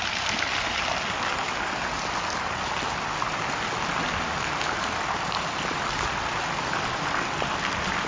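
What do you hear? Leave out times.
Swimming pool water features running.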